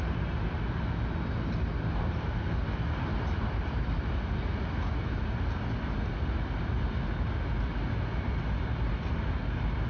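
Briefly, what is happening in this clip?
Running noise of an E2 series Shinkansen at speed, heard inside the passenger cabin: a steady low rumble of wheels, track and air.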